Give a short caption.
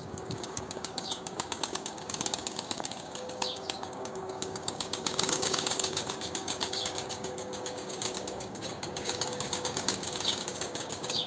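Mardin pigeons' wings flapping and fluttering in short spells as birds hop, take off and land among the flock, over repeated short high chirps.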